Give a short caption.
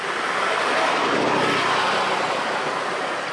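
A vehicle passing by.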